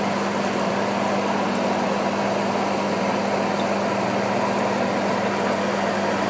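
Aquarium pump running with a steady hum and an even hiss.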